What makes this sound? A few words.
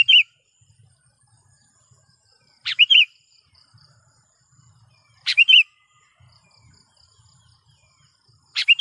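bulbul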